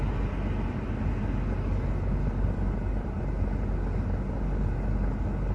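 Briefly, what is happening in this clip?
Steady low rumble and hum inside a car's cabin while it sits stationary in traffic: the engine idling with the air-conditioning fan running.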